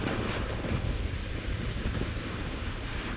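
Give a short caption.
A snowboard sliding and scraping over packed snow, with wind rushing across the camera's microphone.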